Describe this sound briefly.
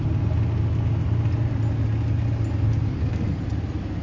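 Steady low drone of a truck's engine and tyres heard inside the cab while driving over a rough dirt surface, with frequent light rattles and clinks from loose parts in the cab.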